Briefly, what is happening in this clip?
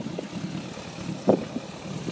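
Small gyrocopter's pusher engine running steadily as the aircraft taxis after landing.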